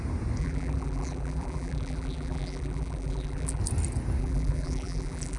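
Outdoor ambience: a steady low rumble, with a few faint high chirps and clicks near the middle.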